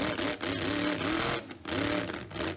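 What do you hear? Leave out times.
Mega truck engines revving hard under load in a chained tug-of-war, pitch wavering up and down.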